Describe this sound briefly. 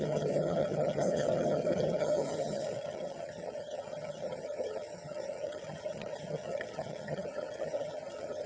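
Underwater ambient noise picked up by a camera below the surface.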